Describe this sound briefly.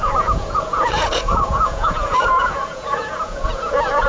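A large flock of wild geese honking overhead, many calls overlapping into a continuous clamour.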